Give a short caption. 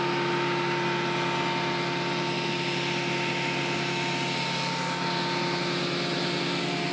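Steady hum of a car engine with road noise, heard from inside the moving car.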